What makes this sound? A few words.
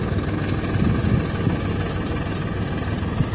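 tractor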